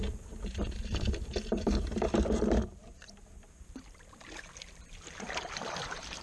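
Clatter and knocks of a fishing rod being set into a rod holder on a kayak, with low wind rumble. From about five seconds in, kayak paddle strokes splash in the water.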